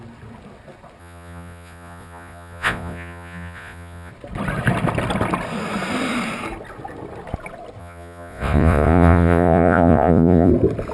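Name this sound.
water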